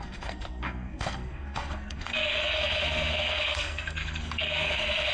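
Two sharp plastic clicks, then a battery-powered toy gun's buzzing firing sound in two bursts, about a second and a half and then a second long.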